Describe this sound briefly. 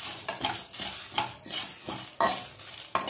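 A metal spatula stirring and scraping whole spices (peppercorns, cumin, coriander seeds and dried red chillies) around a dry metal kadai as they are dry-roasted, the seeds rattling against the pan.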